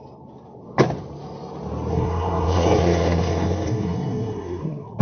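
Car doors slamming shut twice, about a second in and near the end. Between the slams a car engine's low hum swells up and dies away.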